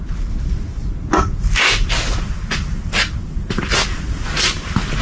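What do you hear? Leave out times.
Scattered metal clicks and knocks as an oil pump is set onto an aluminium BMW N54 engine block and its bolts are fitted.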